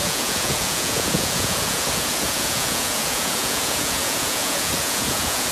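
Steady rush of a waterfall more than 130 feet high, pouring down over stepped rock ledges into its plunge pool.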